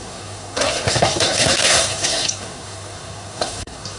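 Light kitchen handling noises: a cluster of irregular clicks and rustles around a glass bowl on a kitchen scale, starting about a second in and lasting roughly two seconds, then two small clicks near the end.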